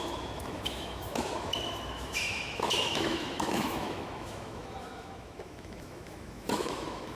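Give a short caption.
Tennis balls struck by rackets and bouncing on a hard court.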